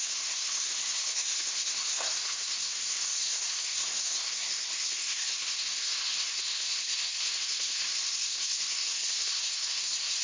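Presto 23-quart pressure canner under pressure, steam hissing steadily out past its 15-pound weighted pressure regulator. A faint brief tone sounds about two seconds in.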